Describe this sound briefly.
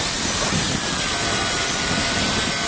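DeWalt angle grinder with a thin cutting wheel slicing through a Ford Ranger's steel frame rail: a hissing grind over the motor's whine, which wavers in pitch as the wheel bites.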